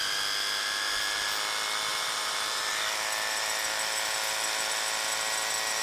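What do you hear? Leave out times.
Corded hammer drill running free with no bit load, powered from the dynamotor: a quick rattle of clicks.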